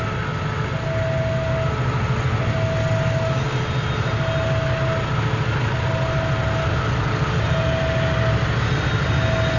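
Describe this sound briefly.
GE CM20EMP diesel-electric locomotive running with a steady low rumble as it slowly hauls ballast wagons closer, growing gradually louder.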